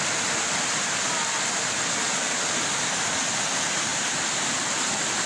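Flooded Pemali River rushing steadily at high water, with a steady high hiss over it.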